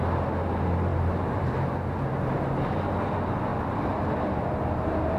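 Car engine running with a steady low hum as a car rolls slowly toward the microphone.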